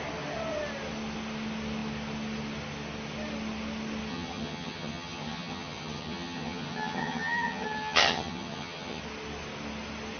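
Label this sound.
rooster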